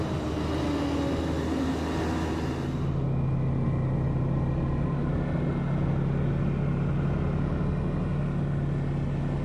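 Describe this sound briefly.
Snowmobile engine running under way.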